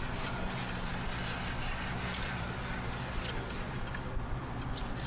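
Knife cutting through the flesh of a large swordfish behind its gills, soft wet squishing and faint ticks over a steady low hum.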